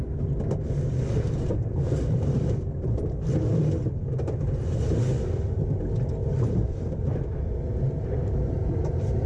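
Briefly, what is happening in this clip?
Mercury outboard motor running steadily under way, a continuous engine drone with low rumble. The motor is running at reduced power.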